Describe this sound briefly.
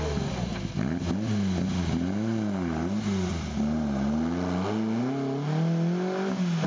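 A Mitsubishi Lancer Evolution rally car's turbocharged four-cylinder engine revs up and falls back through its gear changes as it passes.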